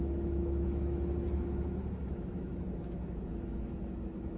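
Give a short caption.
Cabin sound of a 2001 Volvo B7R bus with a Volgren CR221 body under way: its six-cylinder diesel engine running over a steady low rumble and road noise. The engine note climbs and drops several times as the bus accelerates and eases off.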